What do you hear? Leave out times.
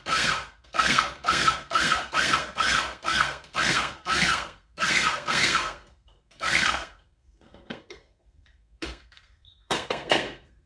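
Small electric food processor run in short pulses, its blade mincing shrimp.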